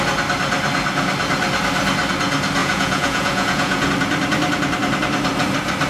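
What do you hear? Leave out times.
Caterpillar 330D L hydraulic excavator's six-cylinder diesel running steadily under working load as it digs.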